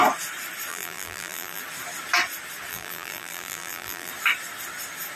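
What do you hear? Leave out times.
Tableware sounds at a meal.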